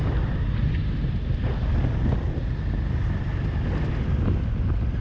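Wind buffeting the microphone of a camera on a moving off-road motorcycle, a loud steady low rumble, with the motorcycle's engine running beneath it.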